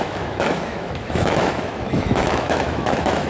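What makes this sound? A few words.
fireworks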